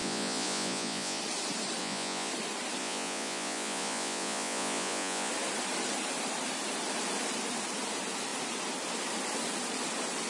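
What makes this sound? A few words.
rain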